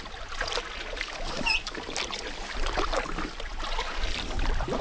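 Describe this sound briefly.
Water splashing and trickling around a kayak, with irregular small splashes and knocks.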